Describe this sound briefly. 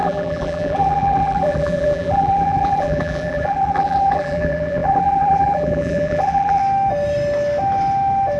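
Indonesian railway level-crossing alarm sounding its alternating high-low two-tone, over the rumble of passenger coaches rolling past on the track.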